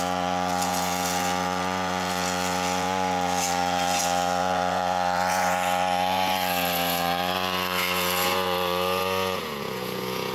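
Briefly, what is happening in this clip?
Backpack brush cutter's small petrol engine running at high revs while cutting grass.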